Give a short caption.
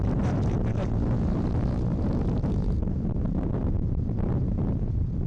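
Loud, steady wind rush on the microphone of a moving motorcycle, over the hum of its engine and tyre noise on the road.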